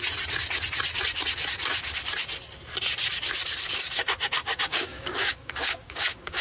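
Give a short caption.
A hand-carved wooden spoon being worked with sandpaper.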